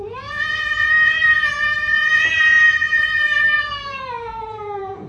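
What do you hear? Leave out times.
A cat yowling at a dog.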